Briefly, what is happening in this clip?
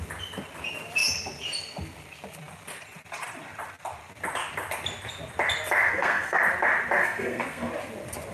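Table tennis ball clicking against bats and table in rallies, a quick series of sharp pocks, with short louder stretches of voices between points.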